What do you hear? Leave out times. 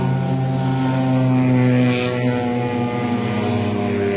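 Motor vehicle engines running, a continuous drone whose pitch slowly rises and falls as the vehicles pass along the road.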